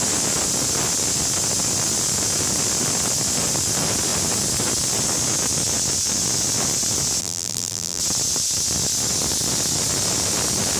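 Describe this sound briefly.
Stovetop pressure cooker whistling.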